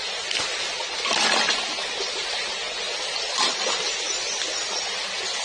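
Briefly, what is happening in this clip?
Dry bamboo being snapped by hand: about a dozen sharp cracks at uneven intervals, a few of them in quick pairs.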